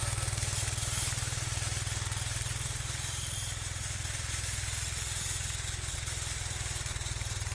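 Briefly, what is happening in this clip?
Cub Cadet 149 garden tractor's single-cylinder Kohler engine running steadily under load while it plows snow with a front blade.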